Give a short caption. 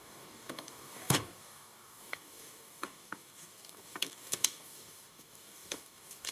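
Irregular light clicks and taps against a window pane and its frame.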